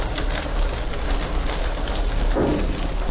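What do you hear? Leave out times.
Stock boiling in a large paella pan over an open orange-wood fire: a steady bubbling hiss with faint crackles from the burning wood.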